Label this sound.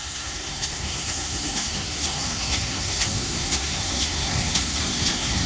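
steam train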